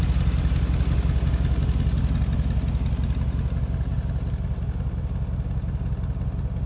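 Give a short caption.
Mercedes-AMG G 63's twin-turbo V8 idling steadily.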